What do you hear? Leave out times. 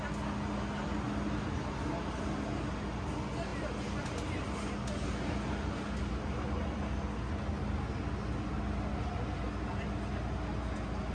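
MTR M-train electric multiple unit running between stations, heard from inside the car.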